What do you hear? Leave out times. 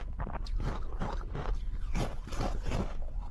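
Carbonated ice coated in matcha powder being bitten and chewed right at a clip-on microphone: a dense, continuous run of crisp crunches and crackles.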